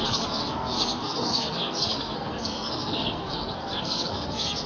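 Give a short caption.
House sparrow chirping steadily.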